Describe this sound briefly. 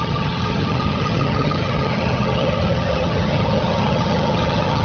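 Heritage diesel locomotive working under power as it approaches, its engine note holding a steady pitch and growing steadily louder.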